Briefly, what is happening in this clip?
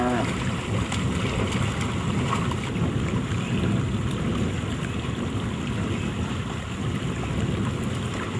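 Wind buffeting the microphone: a steady low rumble with no clear rhythm.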